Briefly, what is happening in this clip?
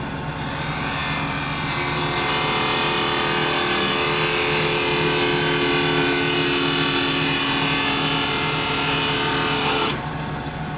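Wood lathe running at speed while a gouge cuts the bottom of a spinning wooden box, a loud hissing cut that breaks off briefly several times as the tool is lifted from the wood, over the steady hum of the lathe motor.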